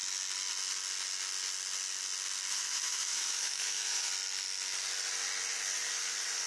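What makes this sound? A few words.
hair clippers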